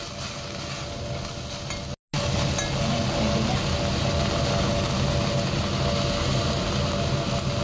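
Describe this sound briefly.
Diced vegetables and chicken sizzling in oil in an enamelled cast-iron pot while a spatula stirs and scrapes them.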